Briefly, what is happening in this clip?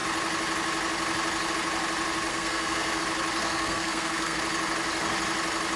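Vehicle engines idling steadily, with a constant droning tone underneath.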